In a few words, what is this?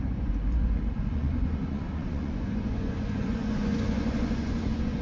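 car interior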